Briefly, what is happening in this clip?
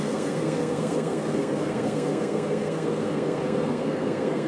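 Red-hot copper plate quenched in a bucket of water to anneal it, the water hissing and bubbling around the tongs, over a steady machine hum with a low drone.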